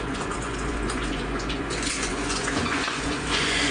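Water poured from a stainless kettle into a glass French press of dried herbs: a steady splashing pour that grows a little louder near the end.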